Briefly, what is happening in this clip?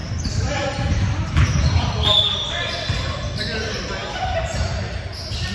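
Basketball being dribbled on a hardwood gym floor during a game, with repeated thuds, players' voices calling out, and the sound echoing around the large hall.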